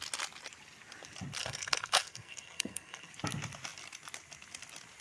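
Instant-coffee sachets being handled and torn open by hand: faint crinkling of the plastic packets, with scattered crackles and one sharper crackle about two seconds in.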